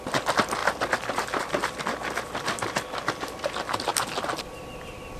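A plastic container of Wetlander two-part boat bottom coating shaken hard by hand: rapid rattling clatter for about four seconds that stops abruptly.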